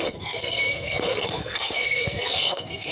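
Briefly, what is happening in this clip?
Metal spatula stirring and scraping against a kadai of hot oil with salt in it, in a run of strokes broken by short pauses, with a few sharp clinks.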